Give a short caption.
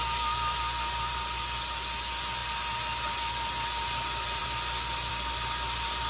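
An electric grinder runs steadily with a constant whine while the steel rails of a chainsaw bar are held against it and ground flat, giving a continuous grinding hiss. This is rail dressing: taking off burrs so the chain rides level on the bar.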